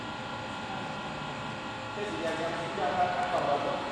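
Spindle motor spinning steadily at high speed during a balance check: a steady hum with several fixed whining tones. Its pulley is balanced within the standard vibration reading.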